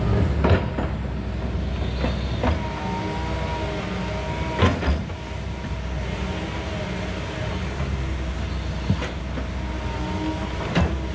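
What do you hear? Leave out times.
Komatsu 170 excavator's diesel engine running under load, its hydraulics whining in wavering tones as the bucket pushes and spreads dirt. Scattered clanks are heard.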